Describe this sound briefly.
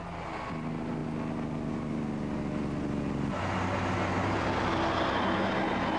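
Loaded dump truck's diesel engine pulling away, growing louder.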